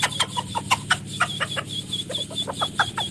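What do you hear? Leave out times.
Rooster giving rapid, irregular short clucks while pecking at food.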